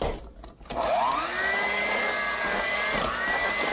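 Proctor Silex electric hand mixer switched on about a second in, its motor whine rising in pitch and then running steadily as the beaters whip a bowl of mashed potatoes.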